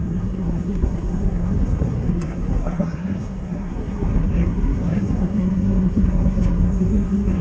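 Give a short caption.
Wind rushing over a bicycle-mounted action camera's microphone at racing speed, about 45 km/h, a loud steady rumble mixed with road and tyre noise. A few sharp clicks come through now and then.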